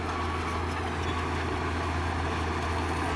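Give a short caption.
Crawler bulldozer's diesel engine running steadily under load as the blade pushes a pile of dirt.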